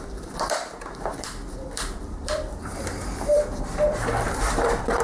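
Plastic rail-mount hooks and locking catch on a Vaude Aqua Back bicycle pannier being worked by hand: several sharp plastic clicks in the first few seconds, then quieter handling of the bag.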